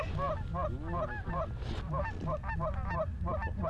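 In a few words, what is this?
goose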